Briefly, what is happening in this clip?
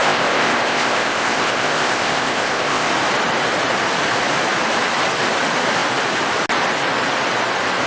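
Heavy, pouring rain: a steady, even hiss without a break.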